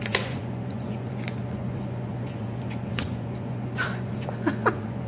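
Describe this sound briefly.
Tarot cards being shuffled and handled.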